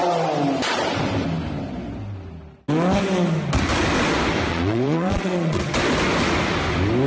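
A BMW E46's engine revving on a chassis dyno, its revs falling away and fading out. Then a loud modified car exhaust as another engine is blipped up and down several times, with sharp backfire bangs and pops among the revs.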